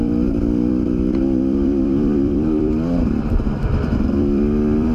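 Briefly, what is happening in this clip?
Dirt bike engine under way on a rough track, its revs climbing and falling again and again as the throttle is opened and eased.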